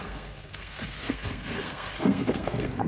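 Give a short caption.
A soft grout sponge lathered with dish soap being squeezed and kneaded by hand in a basin of soapy water: wet squelching and sloshing with foam, coming in surges with a couple of brief lulls.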